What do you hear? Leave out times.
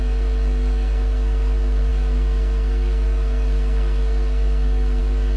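Steady low electrical hum with a stack of overtones, unchanging throughout.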